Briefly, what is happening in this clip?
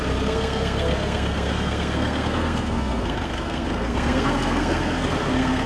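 Toyota Hilux D-4D turbodiesel police pickup engine running close by.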